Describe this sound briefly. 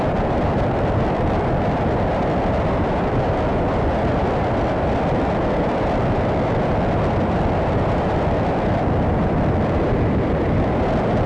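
Loud, steady rush of wind and engine noise from a motorcycle underway on the road, with no distinct engine note standing out.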